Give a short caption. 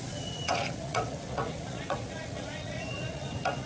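Chicken pieces sizzling in oil on a large flat tawa griddle, with irregular sharp clacks of a metal spatula and tongs striking and scraping the griddle.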